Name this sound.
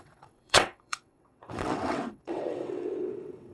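magnetic balls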